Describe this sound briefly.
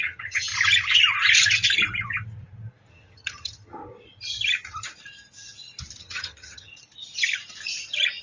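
Hagoromo budgerigars chattering and warbling in dense, busy runs of chirps.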